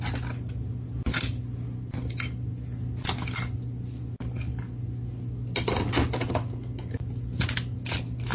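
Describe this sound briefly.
Scattered, irregular clicks and taps of a utensil moving soy-marinated stone crabs on a plate, hard shells knocking against each other and the plate, over a faint steady hum.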